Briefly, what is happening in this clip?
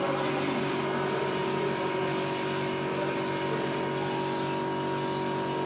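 Large-format flatbed inkjet printer running, its print-head carriage shuttling back and forth over the cards.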